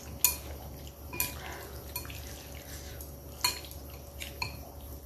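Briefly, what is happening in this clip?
Chopsticks and a metal spoon clinking sharply against a ceramic noodle bowl, several separate clinks with a short ring, between quieter slurping and chewing of noodles. A steady low hum sits underneath.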